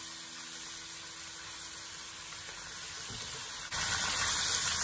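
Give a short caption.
Whole sea fish frying in hot oil in a wok, a steady sizzling hiss.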